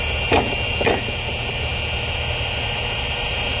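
A pitching machine throws a baseball and, about half a second later, the ball smacks into a catcher's mitt, two sharp knocks with the second the louder. A steady machine hum runs underneath.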